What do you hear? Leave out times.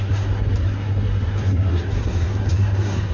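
Crushed cornflakes crunching and rustling faintly as a gloved hand rolls an egg-coated chicken ball in them, over a steady low hum.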